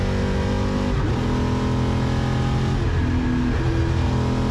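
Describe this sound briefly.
Chevy V8 of a space-frame Mercedes 450 SLC sports sedan race car at racing speed, heard from inside the cockpit. The engine note climbs and falls again and again as it accelerates, shifts up and backs off for corners.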